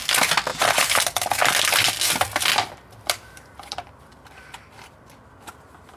Poznan, balcony - sorting trash
sorting trash and flattening plastic bottles before taking out the garbage.
Poznan, Poland